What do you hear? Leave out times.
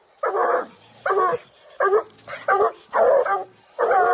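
Young coonhound barking and bawling without let-up at a raccoon held in a live trap, loud short barks mixed with longer, wavering bawls.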